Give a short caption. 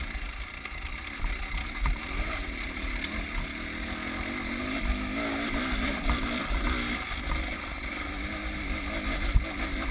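Husqvarna two-stroke enduro dirt bike engine revving up and down under changing throttle while riding, with wind buffeting the microphone.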